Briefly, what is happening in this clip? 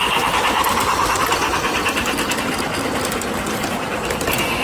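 0 gauge model train, a GWR Hall locomotive hauling chocolate-and-cream coaches, running on garden track with a fast, even clicking of wheels and running gear.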